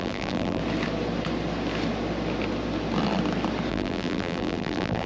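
Zipper of a car seat cover being worked up the side of the seat back, with rustling and scraping of the cover material and scattered small clicks; a sharp click a little after four and a half seconds in is the loudest moment.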